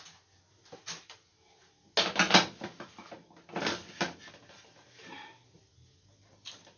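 Aluminium foil crinkling and a metal roasting tray knocking as a foil-wrapped tray of fish is handled and the foil pulled open. The loudest rustle comes about two seconds in, a second one near four seconds, with light knocks and clicks around them.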